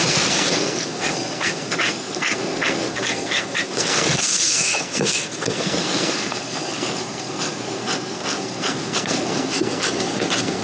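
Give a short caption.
Pen scratching on paper in quick, short repeated strokes as a drawing is inked.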